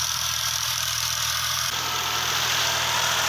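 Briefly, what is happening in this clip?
Fiat 480 tractor's three-cylinder diesel engine running steadily while it pulls a cultivator through the soil.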